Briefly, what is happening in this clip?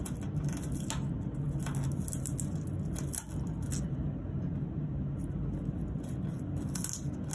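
Congo African grey parrot gnawing a wooden perch with her beak: irregular bursts of crisp crunching and snapping as wood fibres splinter, with pauses between bursts. A steady low hum runs beneath.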